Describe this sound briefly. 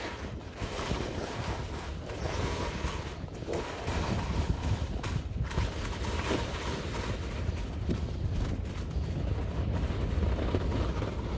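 Skis hissing and scraping over packed snow during a downhill run, with wind buffeting the microphone.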